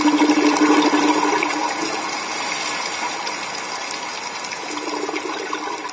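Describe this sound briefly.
Rushing, bubbling water, with a low steady hum that comes and goes.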